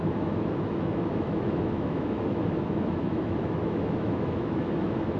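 Steady road and wind noise inside the cabin of a Maxus e-Deliver 7 electric van at a motorway speed of 120 km/h, at about 73–75 dB on a sound meter.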